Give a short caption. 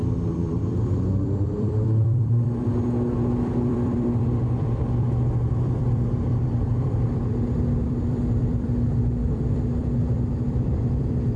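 An ATR 72-600's twin turboprop engines and propellers, heard from the cabin.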